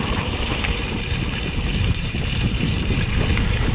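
Wind buffeting an action-camera microphone while riding a mountain bike, with tyre rumble and faint rattles from the bike over a rough track.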